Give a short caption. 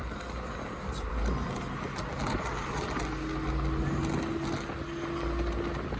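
BMW 1 Series convertible cruising at speed with the roof open: the running of its N54 twin-turbo straight-six mixed with tyre roar and low wind buffeting.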